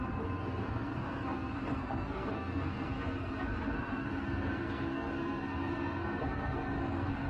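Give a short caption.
Tokyo Metro 03 series chopper-controlled motor car heard from inside while running: a steady rumble of wheels on track, with several steady whining tones over it.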